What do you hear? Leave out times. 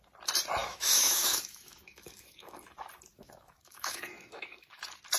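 Close-up mouth sounds of a person eating saucy instant noodles with chopsticks: soft clicks and wet stirring.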